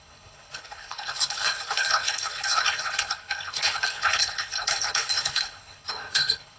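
Metal teaspoon stirring a liquid mixture in a glass bowl, with rapid clinks and scrapes against the glass and a faint ringing of the bowl, for about five seconds. A couple of sharper clinks follow as the spoon is set down in the bowl.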